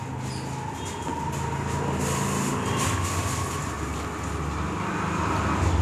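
A low, steady mechanical rumble, like an engine running, that grows slowly louder toward the end.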